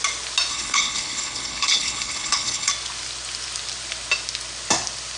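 Oil sizzling in a wok as ginger-garlic paste, onion and whole spices fry, with a steady faint hiss broken by irregular sharp crackles and pops.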